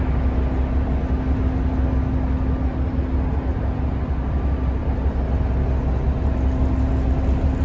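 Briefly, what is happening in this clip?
An ADL Enviro400 (E40D) double-decker bus heard from inside the passenger saloon while under way: a steady low engine and road drone with a humming tone that shifts pitch a few times as the bus changes speed.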